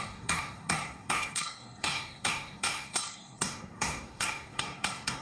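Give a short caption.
Blacksmith's hand hammer forging a red-hot steel bar on an anvil.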